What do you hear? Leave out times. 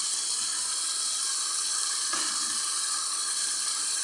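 Minced beef, mixed vegetables and freshly added chopped tomatoes sizzling steadily in a frying pan as they are stirred with a wooden spoon.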